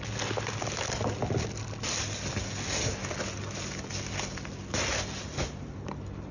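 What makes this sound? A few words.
plastic bag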